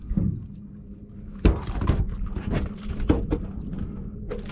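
Irregular knocks and thumps on an aluminum boat deck as a freshly landed flounder is handled in the landing net, the loudest about one and a half seconds in, over a low steady hum.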